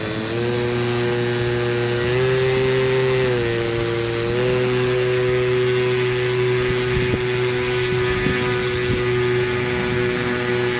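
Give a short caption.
Small RC plane's motor and propeller running in a prop hang, a steady whine that starts at once and rises and falls as the throttle is worked.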